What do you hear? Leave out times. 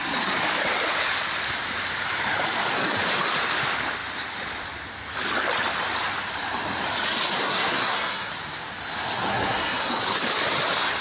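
Small waves washing onto a sandy beach, with a steady rush of surf and wind on the microphone.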